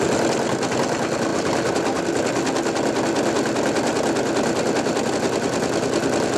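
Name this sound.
embroidery machine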